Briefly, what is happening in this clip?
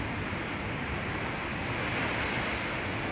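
Steady rushing noise with wind buffeting the microphone.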